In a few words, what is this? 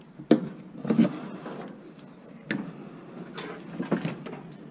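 wire cutters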